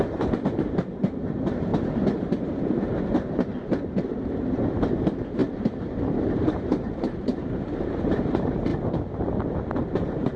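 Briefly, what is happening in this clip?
Railway passenger carriage running along the line, heard from an open window beside it: a steady rushing rumble of the moving train with frequent sharp clacks of the wheels over the rails.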